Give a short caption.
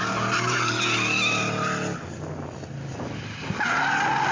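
Drift cars sliding through a corner one after another, engines revving hard with the pitch rising and falling as the throttle is worked, over continuous tyre screech.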